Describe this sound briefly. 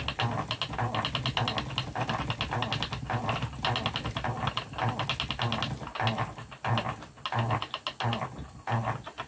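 Wooden treadle spinning wheel running, its moving parts giving a rapid, busy run of small clicks and knocks over a low pulsing rumble.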